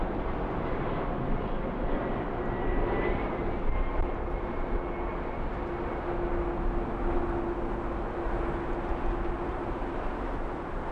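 Twin jet engines of a Boeing 767 airliner on final approach, a loud steady rushing rumble. A steady hum comes in about two and a half seconds in, with a fainter high whine above it for a few seconds.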